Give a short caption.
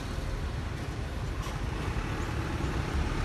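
Steady low rumble of road traffic.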